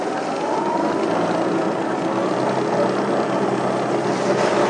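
Electric snowmobile riding over snow: its motor whine rises in pitch in the first second as it speeds up, then holds steady over an even rushing noise of track and wind.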